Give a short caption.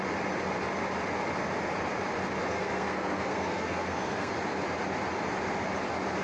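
Metal-turning lathe running steadily, turning a shaft while a bronze bushing is lapped onto it. A continuous machine noise with a steady low hum that does not change.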